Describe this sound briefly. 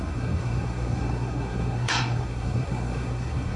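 Steady low rumble of background noise.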